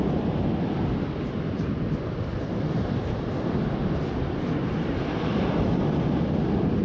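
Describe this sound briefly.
Wind buffeting the microphone over surf washing up the beach, a steady rushing noise throughout.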